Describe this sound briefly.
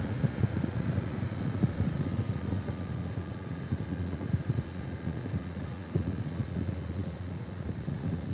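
Vehicle on the move.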